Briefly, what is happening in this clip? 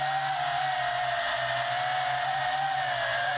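WLtoys V262 quadcopter's motors and propellers whining steadily, heard close up from the camera mounted on the craft.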